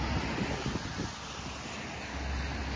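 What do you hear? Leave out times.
Road traffic on a wet road: several cars pass one after another, their tyres swishing as each one swells and fades.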